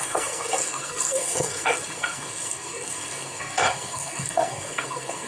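Spatula stirring and scraping an egg-and-okra stir-fry in a pan: soft scrapes and light taps, with one sharper knock a little under four seconds in.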